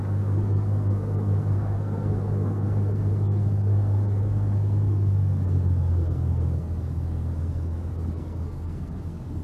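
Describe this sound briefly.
A low, steady engine drone, such as from a vehicle or aircraft.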